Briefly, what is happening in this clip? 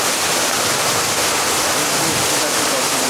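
Steady, even hiss of outdoor city street ambience.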